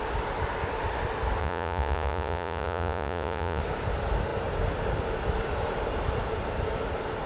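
Rolls-Royce Trent XWB engines of an Airbus A350-1000 running at taxi power: a steady jet whine over a low rumble, unchanging throughout.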